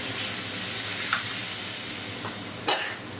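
Fried curry masala sizzling in oil in a pan and being stirred as water is added for the gravy. A sharp clatter comes about two and a half seconds in, then the sound breaks off abruptly just before the end.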